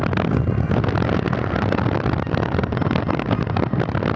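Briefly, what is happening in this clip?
Steady wind rush and road noise from a moving vehicle at highway speed, buffeting the microphone with a low rumble.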